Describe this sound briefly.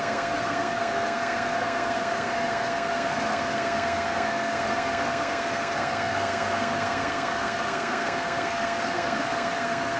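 Mac Pro tower's cooling fans running steadily during boot: a constant rush of air with a steady whine.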